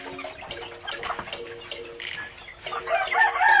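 Chickens clucking in a coop, then a rooster crowing, the loudest sound, starting about three seconds in.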